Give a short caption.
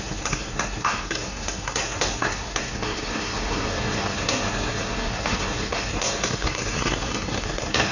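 Spatula scraping and tapping ground chili paste off a plastic lid and bowl.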